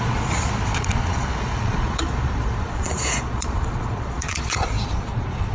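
Handling of a plastic blower motor housing: a few sharp clicks and taps, with a brief hiss about two and a half seconds in as lubricant is sprayed through a straw into the motor's dry-sounding shaft bearing.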